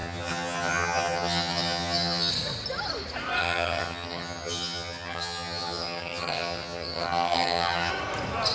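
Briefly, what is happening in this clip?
Basketball game sounds: spectators' voices throughout, with the ball bouncing on the hardwood court.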